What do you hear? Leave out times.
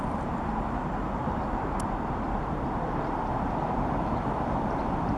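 Class 350 Desiro electric multiple unit pulling away along the track, a steady rumble of wheels and motors.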